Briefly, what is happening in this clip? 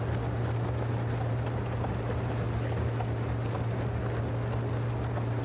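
Boat motor running steadily under load while the aluminium hull pushes through thin sheet ice, the ice crackling and clinking continuously as it breaks into plates.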